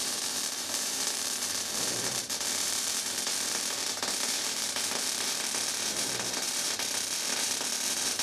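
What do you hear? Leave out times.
MIG welding arc crackling steadily as a seam is run on steel plate.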